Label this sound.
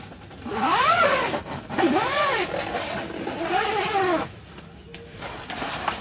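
vehicle engine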